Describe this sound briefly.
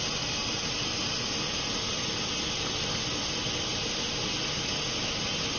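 GE Profile washing machine filling with water for its rinse cycle: a steady hiss of water running into the drum.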